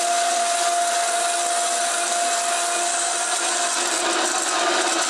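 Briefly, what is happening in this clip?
Power saw with a narrow vertical blade running steadily and cutting a slot in an aluminium plate: a constant motor whine over a hissing rasp of blade on metal, the whine dipping briefly a few times as the cut is worked.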